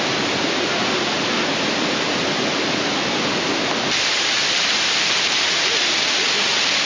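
Bridal Veil Falls, a tall waterfall, rushing steadily. About four seconds in, the sound jumps to a brighter, slightly louder hiss of falling water close by.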